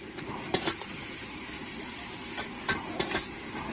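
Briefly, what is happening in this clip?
Gas wok burner roaring steadily under a wok while a metal ladle scrapes and clanks against the pan, stir-frying rice noodles.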